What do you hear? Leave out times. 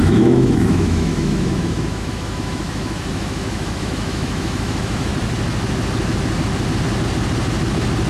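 2006 Dodge Ram 1500's 5.7-litre Hemi V8 exhaust through a Dynomax Race Bullet muffler, starting up: a brief crank.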